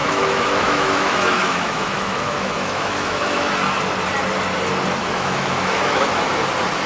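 Steady background noise of a busy street, with a low traffic hum and faint voices.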